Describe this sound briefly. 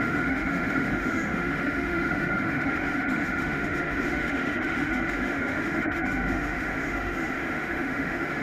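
Powerboat engines idling steadily, an even drone with no revving.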